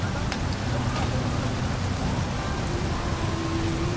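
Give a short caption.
Steady heavy rain falling on a tarp canopy.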